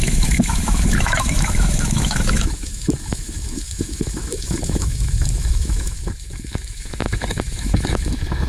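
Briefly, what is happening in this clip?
Underwater water noise picked up by a diver's camera: a steady low rushing of water and bubbles with many scattered sharp clicks.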